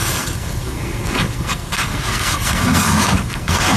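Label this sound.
cardboard box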